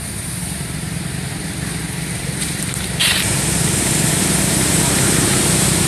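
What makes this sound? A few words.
road traffic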